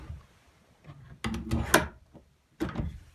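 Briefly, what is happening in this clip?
A door being worked by its knob, opened and pushed shut several times: a series of knocks, thumps and latch clicks as the knob latch catches in the strike plate, now lined up after the door was re-shimmed.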